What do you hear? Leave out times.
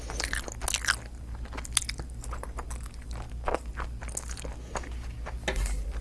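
Close-miked eating sounds of fried chicken curry and rumali roti.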